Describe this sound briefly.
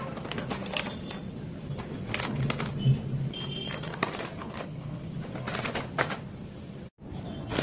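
Metallised plastic snack packets crinkling and crackling as they are handled and one is opened, in irregular sharp crackles.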